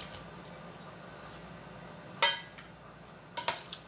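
Kitchen clinks of a metal can against a clear mixing bowl as canned pineapple slices are tipped in. One sharp, ringing clink comes about halfway through, and a quick pair of clinks comes near the end.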